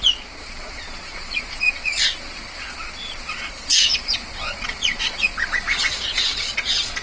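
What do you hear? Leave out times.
Juvenile male satin bowerbird's courtship display: a run of short, quick calls and clicks.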